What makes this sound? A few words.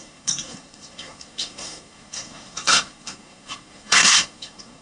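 cutlery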